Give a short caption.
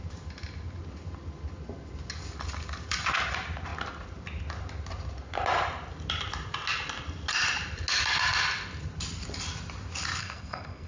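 Small plastic containers being handled and clicked open and shut, with sequins shaken out onto slime: an uneven series of sharp clicks and snaps between short rattling rustles.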